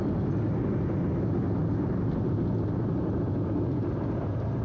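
Steady, loud low rumble inside an airliner cabin as the plane rolls on the ground after landing: jet engine noise mixed with the rumble of the airframe.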